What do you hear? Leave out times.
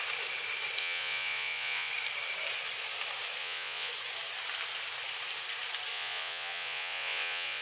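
Steady, high-pitched insect chorus buzzing without a break.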